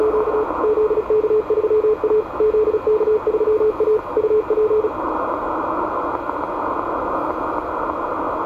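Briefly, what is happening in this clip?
Icom IC-7600 transceiver audio on the 17 m band: steady receiver hiss with a single-pitch Morse code (CW) tone keyed on and off in short groups.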